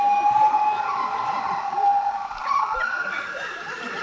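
A person's voice imitating a dolphin: one long, high, wavering squeal held on a single note that sags slightly, then slides up higher about three seconds in.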